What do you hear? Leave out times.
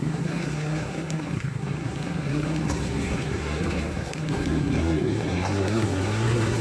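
Mondial 150 KT's single-cylinder four-stroke engine pulling under load up a steep grassy slope.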